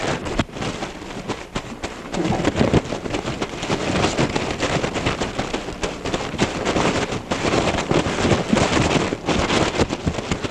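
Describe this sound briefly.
Fire burning a pile of toy cars, crackling densely and steadily with many small pops.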